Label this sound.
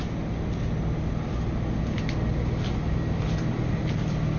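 truck engine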